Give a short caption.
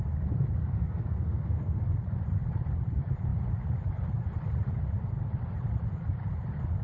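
Steady, loud storm noise with most of its weight in a low rumble, as of wind and heavy rain on the microphone.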